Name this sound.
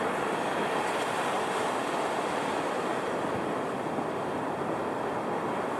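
ocean waves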